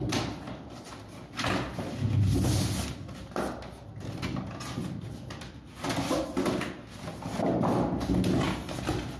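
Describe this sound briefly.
Stiff cardboard gift box being folded and assembled by hand.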